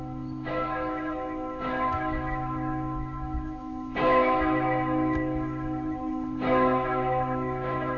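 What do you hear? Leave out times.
Abbey church bell 'Hl. Benedikt', a single large bell tuned to c1, 2100 kg, cast by Karl Hamm in 1950, swinging and ringing.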